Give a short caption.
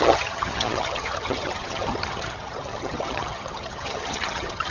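Water splashing and sloshing in irregular surges, over a faint low rumble.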